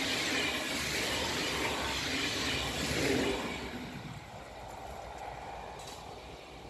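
erixx regional diesel multiple unit passing close by, its running noise peaking about three seconds in, then fading as the train moves away.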